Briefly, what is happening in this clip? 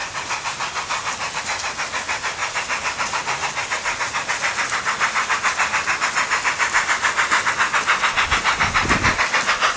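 Garden-railway model locomotive hauling a goods train past.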